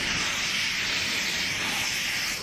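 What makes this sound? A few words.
steam train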